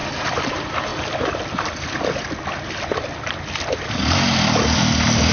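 Water sloshing and splashing in uneven strokes as a person wades through shallow river water. About three and a half seconds in, the steady hum of an engine comes in underneath.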